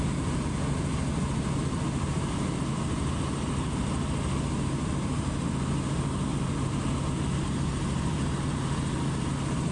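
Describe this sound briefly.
Robinson R44 helicopter in cruising flight heard from inside the cabin: a loud, steady drone of engine and rotor with a constant low hum underneath.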